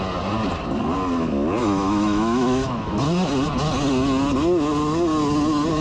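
2022 Yamaha YZ250 two-stroke single-cylinder engine under hard riding, its pitch climbing and dropping several times as the throttle is worked and the gears change.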